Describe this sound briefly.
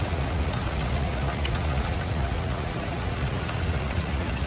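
Steady rain falling, a continuous hiss with a few distinct drop ticks.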